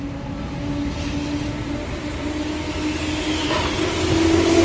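Seibu 101 series electric train approaching along the platform, growing steadily louder as it nears. A steady hum runs under the rumble and rises slightly in pitch.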